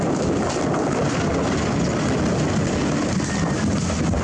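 A load of large boulders sliding off a tipping dump truck bed and tumbling onto the ground, a continuous rumble of many rock impacts that eases near the end, over the truck's engine running.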